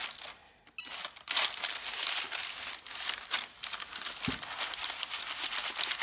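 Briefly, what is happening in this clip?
Parchment paper rustling and crinkling in irregular stretches as it is handled and pressed over a towel.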